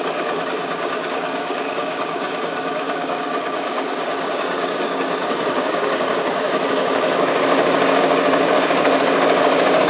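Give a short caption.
Brother JS-23 household sewing machine stitching a large zigzag through fabric, running steadily without knocking, its shuttle hook freshly cleared of binding.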